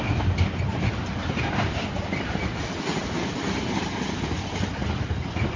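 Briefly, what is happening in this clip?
A GB Railfreight Class 66 diesel locomotive passes close by at the head of a container freight train, its two-stroke V12 engine giving a heavy low rumble. The long rake of container wagons follows with a steady rumble and the rhythmic clatter of wheels over rail joints.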